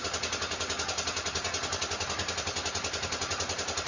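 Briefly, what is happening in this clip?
The engine of a concrete mixer and lift machine running steadily.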